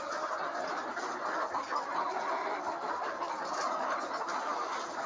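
A large flock of caged chickens clucking and calling all at once, a steady dense din with no pauses.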